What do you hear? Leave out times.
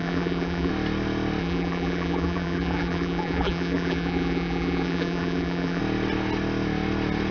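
Tractor engine running at a steady throttle, powering a tractor-mounted backhoe as it digs, with a few light knocks.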